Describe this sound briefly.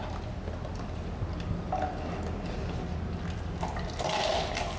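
Doberman licking and gnawing at a whole raw turkey: irregular wet smacks, slurps and clicks of mouth and tongue on the raw skin.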